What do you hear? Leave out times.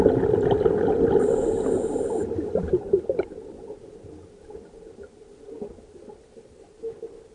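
Scuba diver's exhaled regulator bubbles, heard inside an action camera's waterproof case as a gurgling rumble.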